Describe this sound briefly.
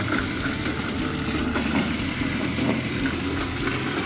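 Battery-powered Plarail toy train running: a steady small-motor whir and the rolling of its wheels along wooden track.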